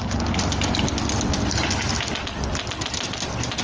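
Airsoft guns firing: many sharp clicks and pops in quick, irregular strings, thickest in the second half, over a steady low hum.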